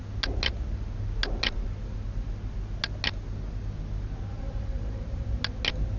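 Computer mouse button clicking: four quick double clicks, each a pair of sharp ticks, spaced one to two and a half seconds apart over a low steady hum.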